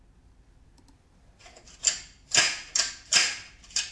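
Cap gun firing, played back through a loudspeaker: a quick run of sharp snaps about half a second apart, starting about two seconds in.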